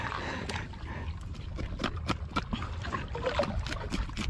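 Water trickling and splashing, with irregular light clicks and taps through the middle and a low rumble near the end.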